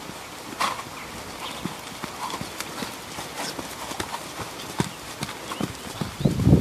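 Hoofbeats of a horse trotting on a sand arena, soft thuds in a steady rhythm, growing much louder and closer near the end.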